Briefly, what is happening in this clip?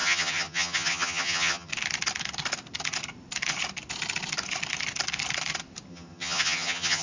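Typing on a computer keyboard: a fast, uneven run of key clicks with a few brief pauses.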